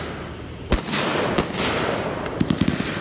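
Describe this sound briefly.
Fireworks launching and bursting.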